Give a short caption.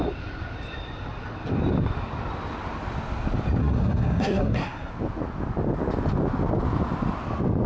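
Road traffic going by.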